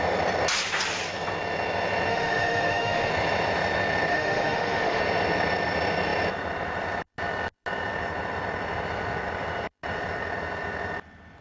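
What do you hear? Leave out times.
Diesel locomotive engines idling steadily beside the track.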